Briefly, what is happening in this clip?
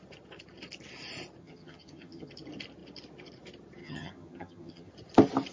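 Close-miked eating.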